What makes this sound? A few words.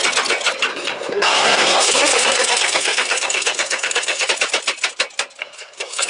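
power hammer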